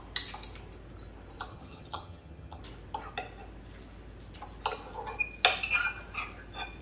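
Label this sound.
cutlery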